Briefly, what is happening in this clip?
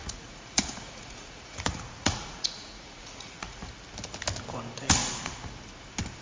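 Computer keyboard typing: irregular single keystrokes with short pauses between them.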